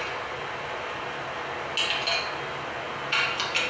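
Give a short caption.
Sharp metallic clicks and clinks from a scoped hunting rifle's action as it is handled, coming in scattered groups.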